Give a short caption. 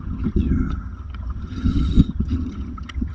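Paddle strokes splashing beside an inflatable stand-up paddleboard, with water sloshing against the board, over a steady low wind rumble on the microphone.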